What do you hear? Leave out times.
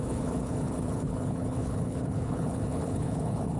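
Royal Enfield Classic 350 single-cylinder engine running steadily under way at road speed, with wind and tyre noise.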